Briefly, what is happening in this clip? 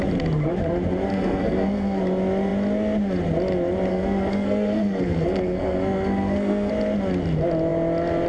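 Rally car engine heard from inside the cabin, driven hard: the revs waver up and down.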